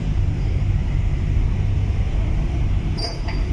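Steady low machinery rumble and hum inside a ferry's enclosed vehicle deck, from the ship's engines and ventilation. A brief high squeak sounds about two and a half seconds in.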